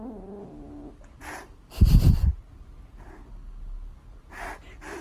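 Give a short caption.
Cat meowing.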